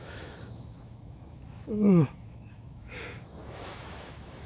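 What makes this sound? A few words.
yawn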